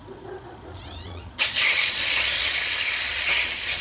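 A latex party balloon being blown up by mouth: after a short squeak, a loud, steady, hissing breath is pushed into it from about one and a half seconds in, stopping at the very end.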